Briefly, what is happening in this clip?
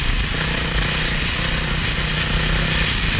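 Dirt bike engine running under way, heard from the rider's helmet, with rumbling at the microphone.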